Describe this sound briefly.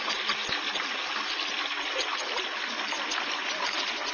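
A whole turkey deep-frying in hot oil in an outdoor fryer pot: a steady sizzling hiss dotted with many small crackles and pops.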